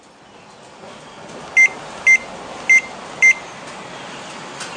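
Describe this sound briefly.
Samsung washing machine control panel beeping as its buttons are pressed.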